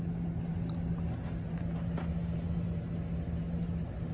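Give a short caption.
An engine idling with a steady low hum, with a few faint clicks over it.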